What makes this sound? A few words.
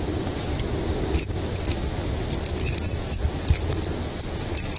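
hook sharpener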